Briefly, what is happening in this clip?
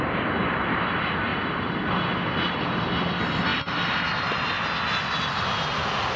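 Boeing 747 freighter jet engines running with a steady, loud roar.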